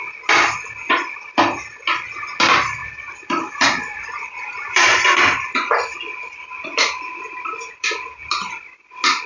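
Chopped potatoes being tipped into a metal pressure-cooker pot, knocking and clattering against the metal in a run of about fifteen irregular knocks, the loudest about four and a half seconds in. A faint steady whine runs underneath.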